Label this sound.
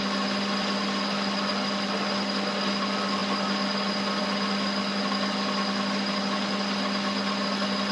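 lathe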